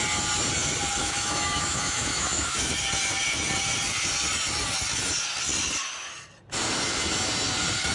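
Handheld angle grinder running with its abrasive disc pressed against a metal wheel-hub piece, grinding with a steady harsh rasp. It fades out a little after five seconds in, then comes back suddenly at full strength about a second later.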